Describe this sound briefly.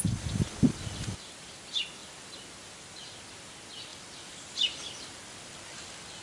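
Countryside sounds.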